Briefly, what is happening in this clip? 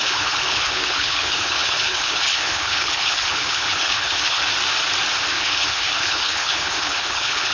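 Recorded rain from a rain-and-piano background track: an even hiss of falling rain.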